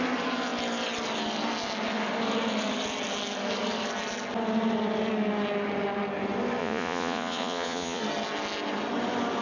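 A pack of touring race cars racing past at speed, several engines at once, their pitch rising and falling through the gears as the cars go by one after another.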